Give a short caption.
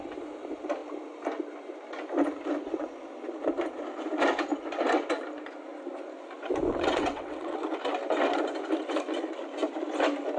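JCB 3DX backhoe loader working its rear bucket through broken stone slabs, with repeated knocks, scrapes and clattering rubble over the steady running of its engine.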